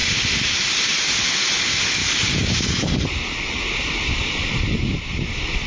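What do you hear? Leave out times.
Enola Gaye EG18X smoke grenade burning with a steady hiss as the red smoke pours out, with gusts of wind rumbling on the microphone.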